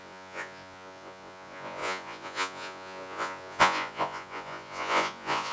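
Small cardboard blind box being torn open by hand: a few light clicks at first, then crackling and tearing, with one sharp snap about three and a half seconds in. Near the end comes dense crinkling as the foil bag inside is pulled out and handled.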